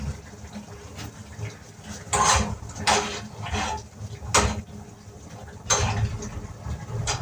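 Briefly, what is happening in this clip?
Cooking pots and utensils knocking and scraping on a stove: a string of short, irregular clatters.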